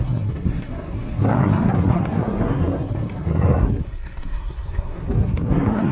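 Wind buffeting the microphone over mountain bike tyres rolling on loose stones and rock, with the bike clattering over the bumps. The noise drops briefly about two-thirds of the way through, then picks up again.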